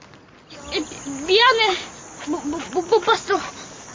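A steady, high-pitched insect buzz starts about a second in and carries on, with short bursts of young voices calling over it.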